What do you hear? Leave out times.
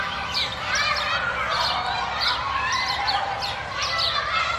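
Playground ambience: children's voices calling and playing, mixed with many birds chirping in quick, overlapping calls.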